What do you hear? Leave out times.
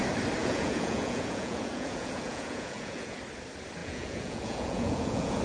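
Sea waves breaking and washing up a sandy beach.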